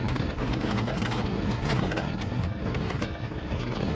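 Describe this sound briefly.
Loud wind buffeting a microphone held out of the window of a passenger train running at speed, over the steady rushing noise of the train. The gusts come and go unevenly.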